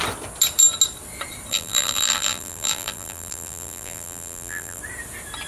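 Steel cylinder head bolts clinking against each other and the head as they are taken from a plastic bag of oiled bolts and set in their holes: a scatter of sharp, ringing metallic clinks over the first three seconds, then quieter.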